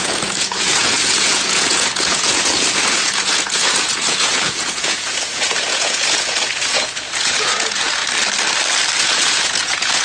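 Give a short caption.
White plastic and paper wrapping crinkling and rustling as a purchase is pulled out and unwrapped by hand, in uneven surges.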